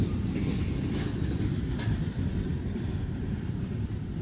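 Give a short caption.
Ferromex hi-rail Freightliner truck with Brandt road-rail gear pulling four hopper cars past on the rails.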